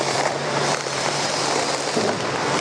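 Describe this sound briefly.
Clear polypropylene film crackling and rustling as it is pulled and peeled off a roll.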